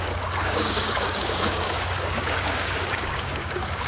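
Steady rushing noise of seawater moving and lapping under a hooked fish.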